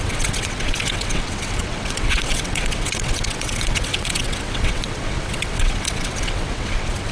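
Footsteps crunching in fresh snow: an irregular run of short crunches from several people walking, over a steady low rumble.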